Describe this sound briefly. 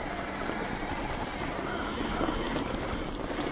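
Sur-Ron electric dirt bike riding along a bumpy snowy trail: a steady high whine over constant rushing noise, with many small knocks and rattles.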